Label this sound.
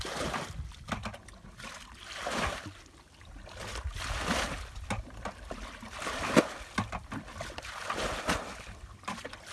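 water pouring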